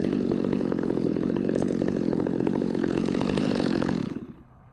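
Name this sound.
handsaw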